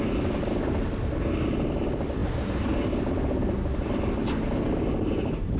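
Steady wind noise buffeting the microphone over water rushing along the hull of a sailing yacht under way, with a single sharp knock about four seconds in.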